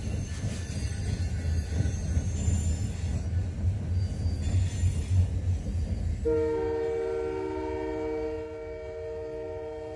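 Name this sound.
freight train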